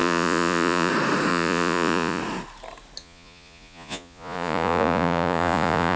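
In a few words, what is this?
road noise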